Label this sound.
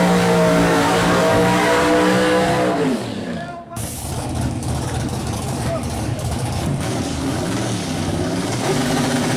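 drag car engine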